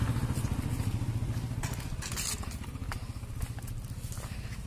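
Motorcycle engine idling with a steady, fast, even pulse, with a few light clicks over it.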